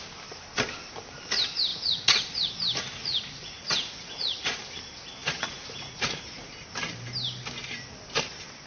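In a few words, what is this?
knocking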